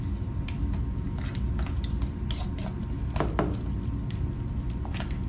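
Egg-and-herb mixture being stirred in a mixing bowl: wet squishing with scattered light taps and scrapes of the utensil against the bowl, and one short falling squeak about three seconds in.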